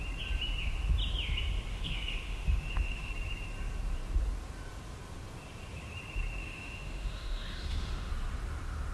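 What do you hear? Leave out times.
Songbirds singing in spring woods.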